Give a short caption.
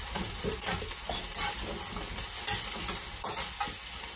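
Garlic and onion frying in cooking oil in a wok, a steady sizzle, with a metal spatula scraping and clicking against the pan as they are stirred toward browning.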